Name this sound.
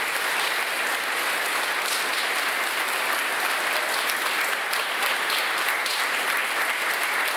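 applause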